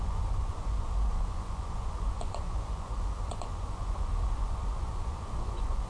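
Computer mouse clicks: a quick double click about two and a half seconds in and another click about a second later, over a steady low background hum.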